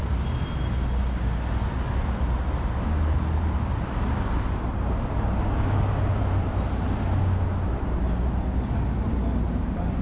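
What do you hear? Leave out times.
City street traffic.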